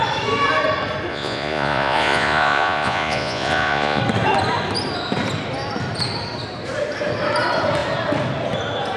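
Basketball game sound in a reverberant gymnasium: players and spectators shouting and calling out over one another, with the ball bouncing on the hardwood floor now and then.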